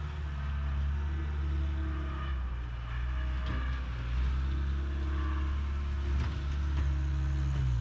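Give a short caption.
John Deere 320D skid steer's diesel engine running steadily under work, its pitch dipping briefly and recovering a few times.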